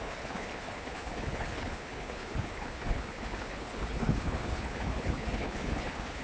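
Heavy rain pouring steadily in a windstorm, with a low rumble of wind buffeting the microphone.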